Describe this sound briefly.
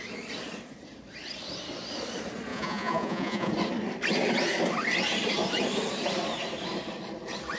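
Electric motors of two radio-controlled cars, an Arrma Kraton and a Helion Four10, whining as they accelerate and slow across the grass. The high-pitched whine rises and falls over several runs, dropping away briefly a few times.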